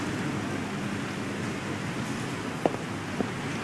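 Audience applauding steadily in a large hall, an even patter of many hands clapping.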